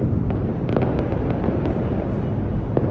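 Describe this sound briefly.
Fireworks going off across a city: a continuous low rumble of many far-off explosions.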